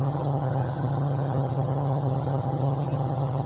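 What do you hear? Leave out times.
A steady low hum with fainter higher tones above it, unchanging throughout, and a few faint clicks.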